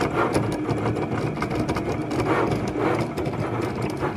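Cricut Maker cutting machine at work cutting printable sticker paper: a steady motor whir from the blade carriage and mat rollers, with irregular small ticks as the carriage and mat move back and forth.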